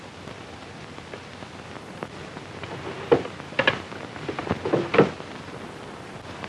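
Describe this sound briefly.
Steady hiss of an old film soundtrack.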